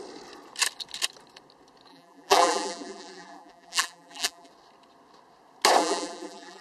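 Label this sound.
shotgun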